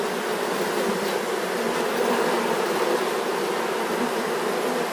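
Honeybees buzzing around their hives: a steady hum of many bees.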